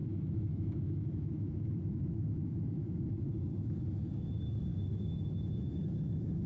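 Cabin noise of a Boeing 777-300ER in the climb after takeoff: the steady low rumble of its twin GE90 jet engines and the airflow past the fuselage. A faint high whine sounds briefly about halfway through.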